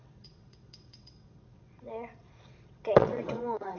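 Five quick, light clinks of a metal spoon against a glass hot-sauce bottle as a drop is poured. Then a short vocal sound, and near the end a louder wordless vocal sound lasting about a second as the spoon goes into the mouth.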